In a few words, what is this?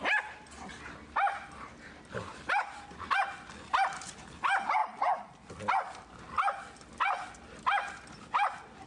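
dog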